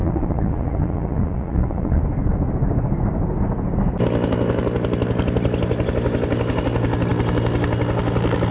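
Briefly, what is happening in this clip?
Bell 205 (Huey) helicopter hovering low over water while its long-line bucket fills, the rotor chopping steadily.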